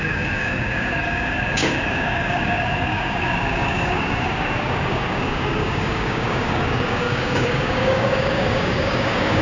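Taipei Metro C371 subway train heard from inside the car as it runs through a tunnel: a steady rumble of wheels on rail under a motor whine that climbs in pitch, with a sharp click about one and a half seconds in and another near the end.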